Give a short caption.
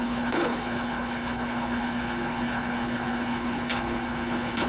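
3M ESPE Pentamix electric mixing unit running with a steady motor hum as it mixes and dispenses polyether impression material.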